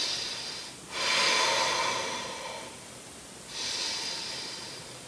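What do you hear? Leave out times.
A woman's faint, slow breathing: three long breaths, each starting suddenly and trailing off.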